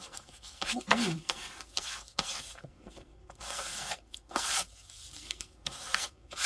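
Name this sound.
card scraping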